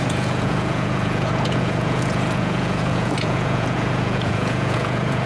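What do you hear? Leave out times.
A boat's engine running steadily at idle, a low even hum, with a few light clicks scattered through it.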